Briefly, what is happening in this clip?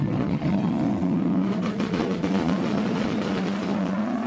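Drag-race car engines running at the starting line with a steady drone.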